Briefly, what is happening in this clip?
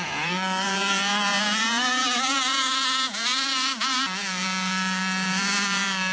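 Two-stroke chainsaw engine fitted in an RC powerboat, running at high revs with its pitch wavering as the throttle is worked.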